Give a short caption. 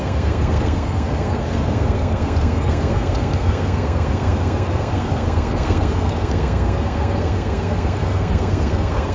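Scania L94UB single-deck bus's rear-mounted diesel engine running steadily at road speed, with tyre and road noise, heard from inside the passenger saloon.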